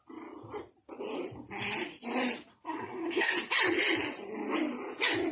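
Five-week-old Japanese Spitz puppies growling and yipping as they play, in a string of short bursts. The loudest sharp yips come about three to three and a half seconds in and again near the end.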